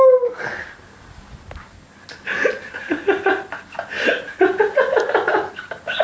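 A long, held cry in one voice cuts off about half a second in. After a short lull, people laugh and talk indistinctly.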